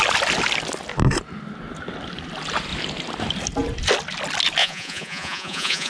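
Water splashing in several short bursts as a small bass thrashes at the surface and is scooped into a landing net, with one sharp thump about a second in.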